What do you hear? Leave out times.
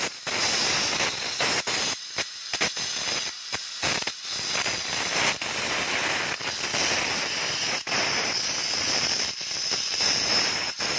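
Gas cutting torch hissing steadily as it cuts through a rusty steel plate.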